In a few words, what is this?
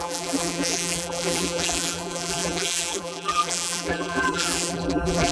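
steam train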